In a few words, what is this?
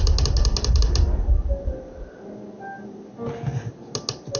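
clicks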